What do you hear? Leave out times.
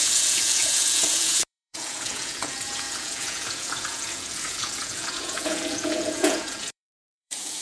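Steady sizzling while green-coloured rice is stirred in a pot, broken off by sudden cuts.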